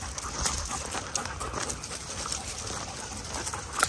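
A dog panting close by, over footsteps crunching on dry leaf litter and twigs, with a louder crunch near the end.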